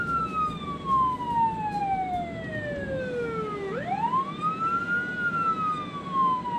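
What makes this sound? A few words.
siren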